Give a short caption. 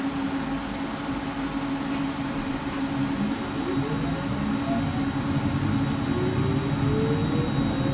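Electric tram running on street track and gathering speed, its running noise growing steadily louder, with a few rising whines from the drive as it accelerates and a steady high whine.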